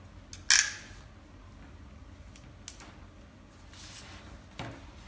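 RJ45 crimping tool's stripping blade cutting the outer jacket of a Cat6 network cable: one sharp snap about a second in, then a few faint clicks from handling the tool and cable.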